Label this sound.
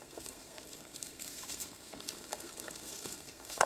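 rabbit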